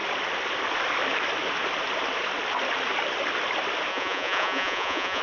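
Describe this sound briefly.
Shallow stream rushing steadily over rocks.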